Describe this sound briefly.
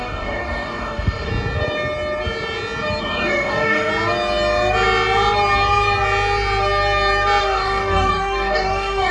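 Several fire engine sirens sounding at once.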